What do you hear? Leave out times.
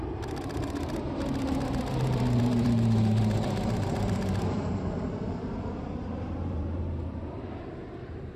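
C-130 Hercules four-engine turboprop flying past.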